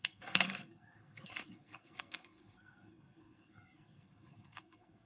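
Handling of a paper notebook and pen: a short scrape of the notebook being shifted about half a second in, then faint scratches and clicks of a ballpoint pen starting to write on the page.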